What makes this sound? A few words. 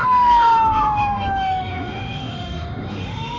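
siren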